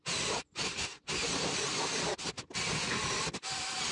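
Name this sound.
drill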